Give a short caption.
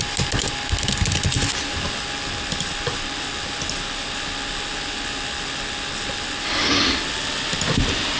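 Typing on a computer keyboard: quick runs of clicking keystrokes.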